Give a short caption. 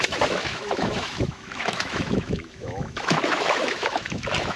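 Hooked redfish thrashing and splashing at the water's surface beside a kayak while it is scooped into a landing net.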